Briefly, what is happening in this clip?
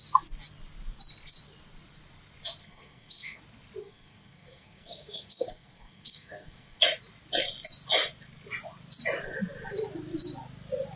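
Small bird chirping.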